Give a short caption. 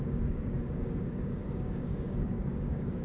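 Steady low outdoor background rumble.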